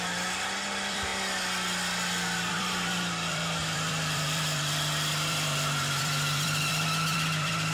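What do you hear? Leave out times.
A ute doing a burnout.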